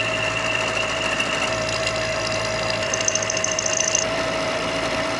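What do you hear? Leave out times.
Kearney & Trecker 2HL milling machine running with a steady whine while an end mill takes roughing cuts in a part.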